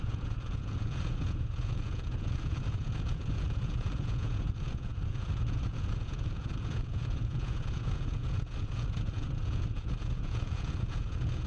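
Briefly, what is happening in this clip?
Cruiser motorcycle running steadily at highway speed, its low engine drone mixed with wind rushing over the microphone.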